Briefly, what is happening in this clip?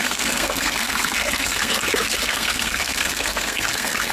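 Water trickling and dribbling from the neck of an animal-skin water bag into a small metal bowl.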